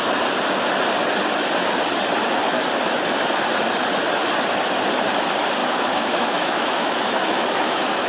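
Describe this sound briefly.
Steady rush of a rocky mountain stream running over stone ledges at the brink of a waterfall.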